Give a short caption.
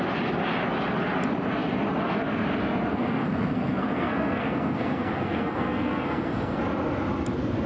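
Twin Honeywell HTF7350 turbofan engines of a Bombardier Challenger 350 business jet at takeoff thrust, climbing out and passing overhead.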